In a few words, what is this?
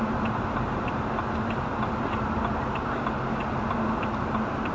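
turn signal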